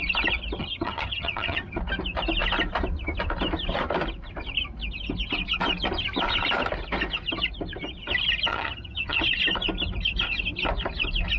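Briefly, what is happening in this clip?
A flock of young Silver Laced Wyandotte chicks, about 38 days old, peeping continuously in many short, high, overlapping chirps. Scattered short clicks are heard among the peeps.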